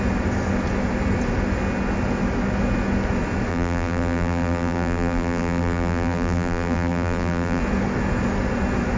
Mestni park, Maribor, Slovenia - corners for one minute
one minute for this corner: Mestni park, water pump
25 August 2012, 21:14